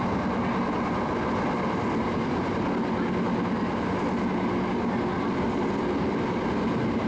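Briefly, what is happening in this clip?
JR East 701 series electric train running at speed, heard from inside the passenger car: a steady rumble of wheels on rail with a level hum.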